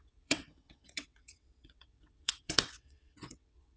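A handful of small, sharp plastic clicks and taps at irregular intervals, loudest near three seconds in: a plastic pry tool working over an Asus Zenfone 7 Pro's board, popping off flex-cable connectors.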